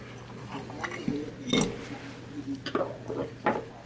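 Small hard clicks and taps of a screwdriver, a tiny screw and nut being worked on a circuit board, with one louder knock about two seconds in and a few lighter clicks after it.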